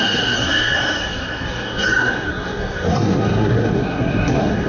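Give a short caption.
A JR East E233-2000 series electric train pulls into an underground station. Its rumble builds and its motor whine falls in pitch as it brakes, with a brake and wheel squeal.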